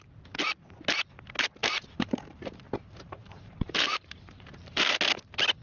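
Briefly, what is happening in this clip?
Ryobi cordless impact driver run in short, repeated bursts on the bolts of a compact track loader's bogie-wheel assembly, backing them off.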